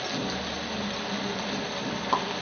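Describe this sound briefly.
Crickets trilling steadily at a high pitch.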